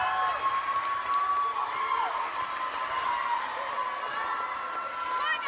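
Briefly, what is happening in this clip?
Large crowd of spectators cheering and screaming, with many long high-pitched shrieks and shouts overlapping.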